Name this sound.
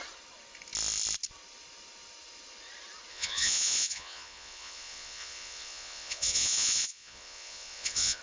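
propane torch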